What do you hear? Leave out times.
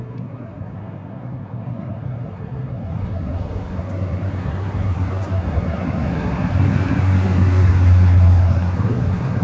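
Road traffic.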